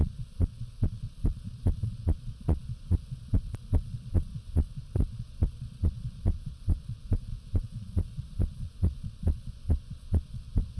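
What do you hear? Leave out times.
A person's heartbeat after exercise.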